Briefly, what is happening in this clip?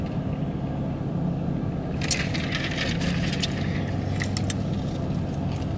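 A person eating a gyro and fries close to the microphone: chewing and biting, with scattered sharp clicks and short crinkly rustles, over a steady low hum.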